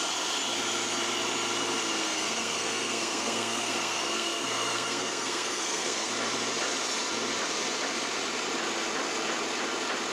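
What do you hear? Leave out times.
Mini wood lathe motor running steadily at speed, spinning a wooden blank, a constant whine over a hiss.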